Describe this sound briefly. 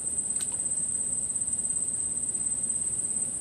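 A steady, high-pitched insect chorus shrilling without a break, with a couple of faint clicks.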